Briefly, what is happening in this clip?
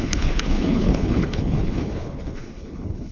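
Airflow buffeting the camera microphone during a paraglider flight: a loud, rough wind rumble that rises and falls, with scattered light clicks.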